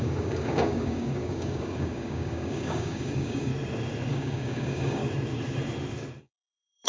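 Schindler holeless hydraulic elevator car in motion, a steady low hum and rumble that cuts off suddenly. A bright ding starts right at the end.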